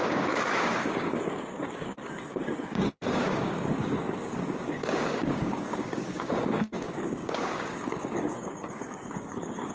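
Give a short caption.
Many firecrackers and fireworks going off at once, a continuous crackle of bangs and pops near and far.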